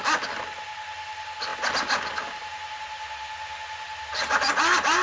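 Traxxas X-Maxx steering servo, fed 6 volts, whirring in quick sweeps that rise and fall in pitch about twice a second as the front wheels are steered back and forth. It comes in three spells: at the start, briefly about two seconds in, and again from a little after four seconds. A faint steady tone sounds in the pauses.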